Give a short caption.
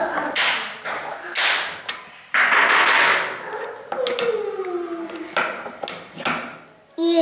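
Solid wooden knobbed cylinders knocking and clicking against their wooden block as they are lifted out of their holes and set back in. There are many sharp knocks at uneven intervals, with children's voices in the background.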